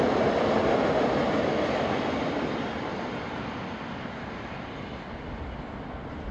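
Freight train of open wagons rolling past on the rails, a steady rumble of wheels and cars that fades as the end of the train draws away.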